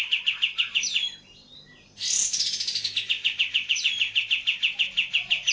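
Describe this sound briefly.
Kapas tembak bulbul singing.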